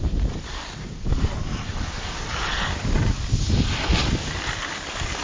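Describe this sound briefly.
Wind buffeting the microphone with a rushing scrape of snowboards sliding and carving over packed snow.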